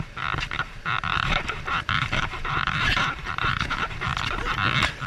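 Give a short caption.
A person scrambling across an inflatable obstacle course: repeated thumps and rubbing on the air-filled vinyl, with a few short squeaky sounds.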